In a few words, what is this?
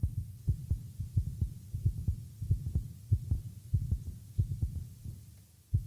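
pulsing sound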